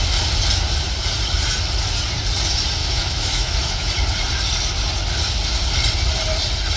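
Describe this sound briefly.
Freight train of covered hopper wagons rolling past at steady speed: a continuous rumble of steel wheels on the rails.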